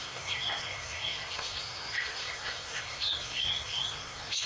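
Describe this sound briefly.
Several birds calling and singing.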